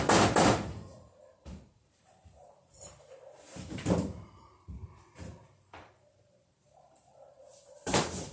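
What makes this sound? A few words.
hammer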